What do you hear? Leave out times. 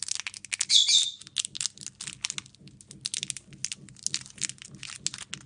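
Thin clear plastic bag crinkling as fingers tear it open and pull it off a small toy figurine.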